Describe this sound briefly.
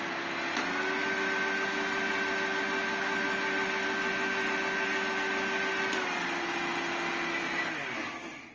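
Electric mixer grinder with a small steel jar grinding semolina (rava) into powder.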